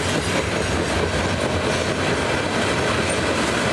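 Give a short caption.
Freight train of tank cars rolling past at speed: a steady loud rumble of steel wheels on rail with clickety-clack over the rail joints.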